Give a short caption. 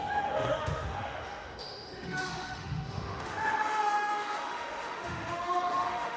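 A volleyball rally in a gym: the ball is struck a few times with sharp smacks that echo in the hall, while players shout and call out loudly.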